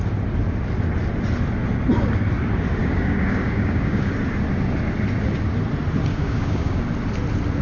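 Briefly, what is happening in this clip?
Street traffic noise, with a car approaching and passing close by.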